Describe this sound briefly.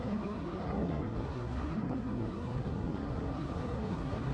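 Ducati Monster 1200's V-twin engine under way, its revs rising and falling repeatedly as the rider accelerates and backs off through the gears. Heavy wind rush on the microphone runs under the engine.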